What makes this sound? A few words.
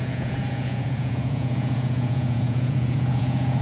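diesel locomotive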